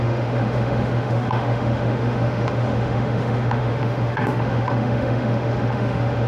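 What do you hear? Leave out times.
Window air conditioner running with a steady hum. A few sharp clicks of a spoon and fork against a plastic food container are heard over it.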